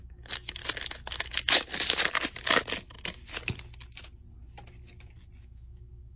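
A trading-card pack wrapper being torn open and crinkled: a dense crackling for about four seconds, dying down to faint scattered rustles as the cards come out.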